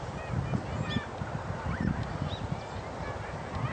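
Birds calling: short, scattered chirps, several a second, over a steady low rumble.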